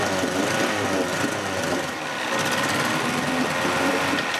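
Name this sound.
outboard motor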